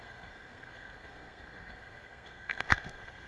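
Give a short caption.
River water rushing and splashing around a kayak in choppy current.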